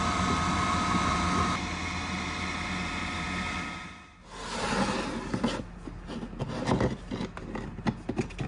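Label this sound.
wood handling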